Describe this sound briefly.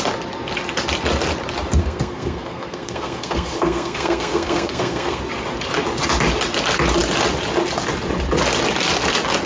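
Cats moving in cardboard boxes and over plastic bags of dry cat food: irregular taps, scratches and crinkles of paws and claws on cardboard and plastic.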